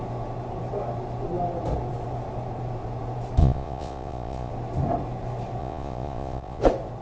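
A few separate knocks and bumps as marinated chicken pieces are pressed and stacked onto a vertical shawarma spit, the loudest two near the end, over a steady low hum.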